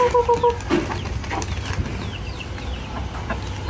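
A person's chicken-calling cry, a quick run of short identical notes at one pitch, about seven a second, that stops under a second in. After it, quieter yard sound with faint high chirps.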